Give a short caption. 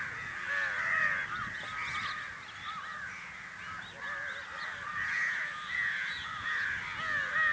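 A dense chorus of many birds calling over one another without a break.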